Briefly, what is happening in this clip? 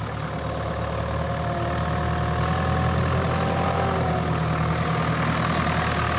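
Stocka forklift engine running as the truck drives and turns, with a higher whine rising and falling over the engine hum.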